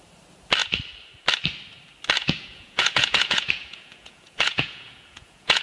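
Suppressed 300 AAC Blackout AR rifle with a 12.5-inch barrel and a SilencerCo Saker 7.62 suppressor, firing subsonic 187-grain rounds: about a dozen short, sharp shots, each with a brief ringing tail. Spaced single shots come first, then a quick string of about five shots about two and a half seconds in, and more shots near the end.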